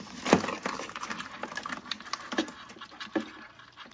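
Live blue crabs scrabbling and clicking against the inside of a plastic cooler, with a sharper knock about half a second in and a couple more later.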